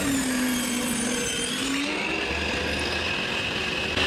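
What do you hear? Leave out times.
Knocks and clatter of tools and wood being handled.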